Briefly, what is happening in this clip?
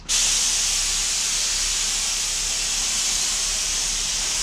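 Compressed-air paint spray gun hissing as base coat goes onto a car panel.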